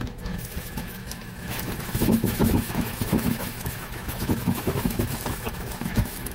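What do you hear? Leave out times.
Soapy sponge squeezed and rubbed in sudsy water, giving faint irregular wet squelches and popping lather.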